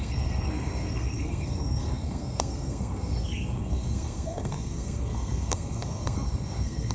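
Outdoor insect ambience: a steady high insect drone with short high chirps repeating about one and a half times a second, over a steady low rumble. A few faint clicks and a couple of brief faint squeaks come through near the middle.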